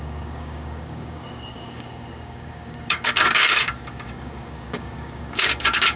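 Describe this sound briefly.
Screws and a ceramic tube socket clinking and tapping against an aluminium amplifier chassis as the socket is fitted.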